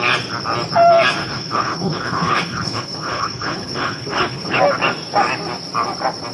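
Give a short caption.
A large flock of flamingos calling.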